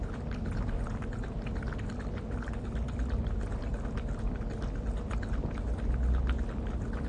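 Bichon Frise licking and lapping at the bottom of a stainless-steel food bowl after eating: a quick, irregular run of small wet clicks and slurps.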